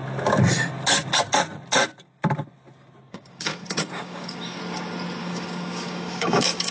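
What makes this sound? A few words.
power tool handling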